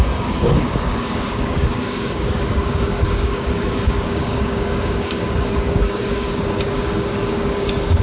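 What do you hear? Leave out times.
Steady low background hum with a constant tone, like a fan or appliance running, and a few light clicks scattered through it.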